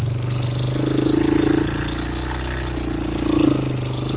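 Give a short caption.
ATV engine running steadily.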